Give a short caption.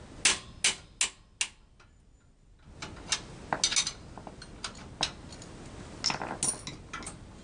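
Sharp metallic clicking from hand work on an electric-assist bicycle's rear hub and axle nut. A quick run of clicks comes early.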